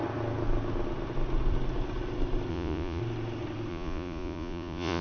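Engine of a 2006 Harley-Davidson Sportster 1200, an air-cooled V-twin, running in the distance as the reverse trike built on it approaches, mixed with a car driving away. A short sharp noise comes about five seconds in.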